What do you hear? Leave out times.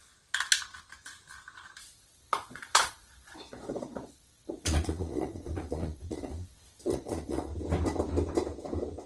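Small handling noises: a few separate sharp clicks and taps.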